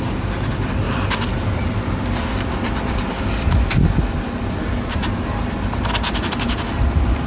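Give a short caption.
Black water-soluble wax crayon scratching over paper in short strokes.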